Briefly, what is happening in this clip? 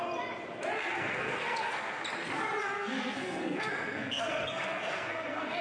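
Live basketball game sound in a large gym: a basketball bouncing on the hardwood court under a steady hubbub of indistinct voices that echoes in the hall.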